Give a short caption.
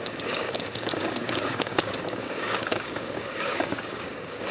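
Dense crackling and scraping of a person crawling on his belly across stone paving, over a steady outdoor background hiss.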